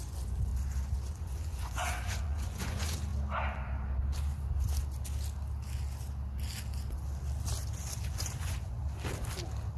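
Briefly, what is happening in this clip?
Steady low rumble of wind on the microphone in an open field.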